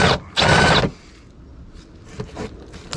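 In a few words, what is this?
drill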